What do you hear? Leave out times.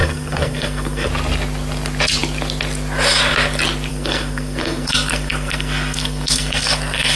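Close-up chewing and crunching of crispy KFC fried chicken coating: scattered crackles and wet mouth sounds, with some louder bites. A steady low electrical hum runs underneath.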